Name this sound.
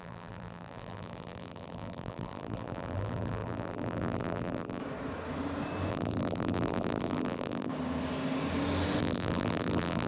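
fire truck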